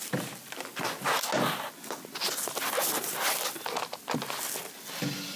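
Handling noise from a phone camera being picked up and set back down: irregular knocks and rustling, with one louder thunk about one and a half seconds in.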